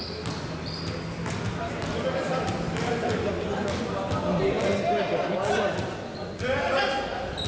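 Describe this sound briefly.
Basketball bouncing on the court during play, with players and spectators shouting and talking throughout, in a large hall.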